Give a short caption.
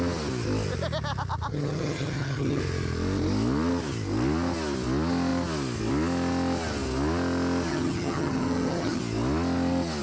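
Off-road motorcycle engine revved hard over and over.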